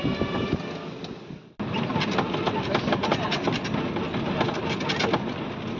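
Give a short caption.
Electric passenger cart moving, its motor whine slowly rising in pitch as it gathers speed, over the rattle of the cart's frame.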